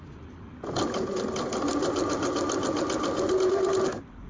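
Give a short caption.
Electric sewing machine stitching fabric piping around a cord. It runs in two spells.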